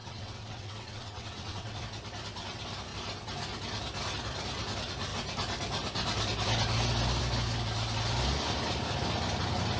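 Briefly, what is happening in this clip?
Boostpower 625 hp V8 racing engine running on an engine dyno.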